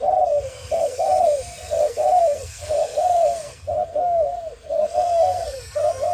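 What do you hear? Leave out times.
Spotted doves of the Malaysian strain cooing, a steady run of short, repeated coos without a break.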